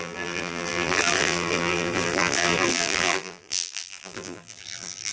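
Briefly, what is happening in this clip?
Refrigerator door ice dispenser running, its motor humming under the clatter of ice dropping into a ceramic mug.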